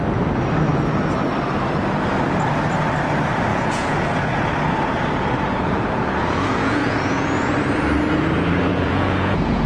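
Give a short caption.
Busy city street traffic: a loud, steady wash of engines and road noise, with no single vehicle standing out.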